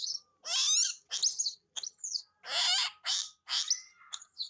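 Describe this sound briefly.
Baby macaque screaming and crying.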